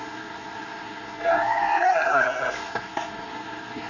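A toddler's single long high-pitched squeal, rising and then gliding slowly down, about one and a half seconds in, followed by a couple of brief clicks.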